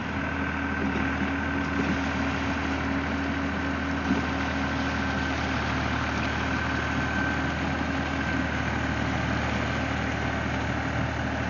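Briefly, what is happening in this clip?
Tractor diesel engine running steadily under load, powering a PTO-driven bund former that cuts and shapes a mud ridge along a flooded paddy field.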